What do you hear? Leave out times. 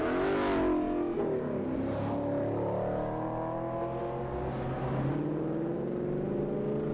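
Sports cars, among them a Ford Mustang and a Chevrolet Camaro, accelerating hard past one after another, engine pitch climbing and dropping back at each upshift.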